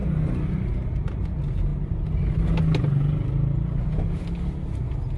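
Honda HR-V moving slowly, heard from inside the cabin: a steady low engine and road rumble, with a couple of faint clicks.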